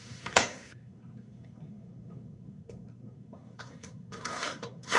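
Spinach and eggs sizzling in a frying pan, with a sharp clink about half a second in before the sizzle cuts off. Near the end, a table knife scraping in several strokes as butter is spread on toast.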